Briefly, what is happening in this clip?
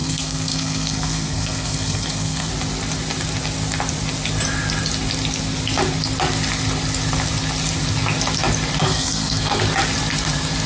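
Crushed garlic sizzling in hot oil in a steel kadhai.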